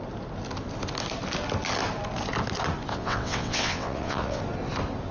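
Thin clear plastic food wrapping crinkling and crackling irregularly as a hand pulls it open.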